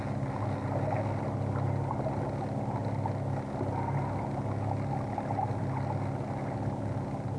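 Boat motor running steadily at trolling speed, a low even hum.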